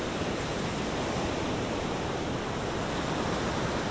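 Steady rushing of sea surf and wind: an even, unbroken noise with no single wave breaks standing out.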